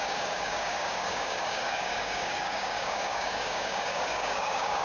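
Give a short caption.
Handheld hair dryer running steadily.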